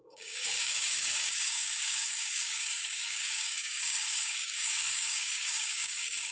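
High-speed dental handpiece running with a steady, high hiss as its bur cuts around a typodont premolar, reducing the palatal surface for a crown preparation. It starts about half a second in and cuts off suddenly near the end.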